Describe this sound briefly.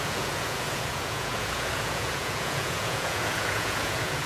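Water rushing through a sluice gate in a steady, even rush.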